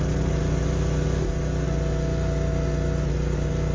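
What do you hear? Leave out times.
Honda GC single-cylinder four-stroke engine on a gas-powered hydraulic log splitter starting.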